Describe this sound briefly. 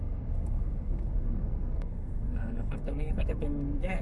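Steady low rumble of road and engine noise inside a moving car's cabin. A man's voice speaks briefly a few times over it.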